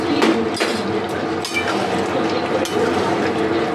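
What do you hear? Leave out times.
Metal spatula stirring a simmering potato-and-pea curry in a large metal kadai, with irregular clinks and scrapes against the pan over a steady background hum.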